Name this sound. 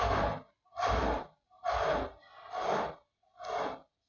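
breathing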